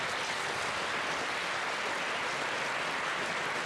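Concert audience applauding steadily, many hands clapping at once.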